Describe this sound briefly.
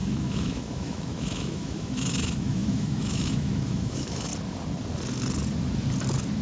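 British Shorthair cat purring steadily while being scratched.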